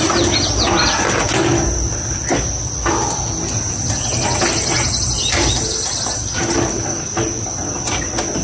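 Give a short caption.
Scattered knocks and clanks of a man climbing a ladder laid on a metal roof.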